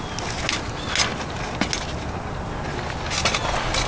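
A wire cage live trap holding a grey squirrel, giving a few sharp metallic clicks and light rattles spaced about a second apart as the trap and the squirrel inside it move.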